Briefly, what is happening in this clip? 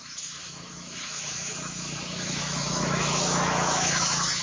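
An engine passing by.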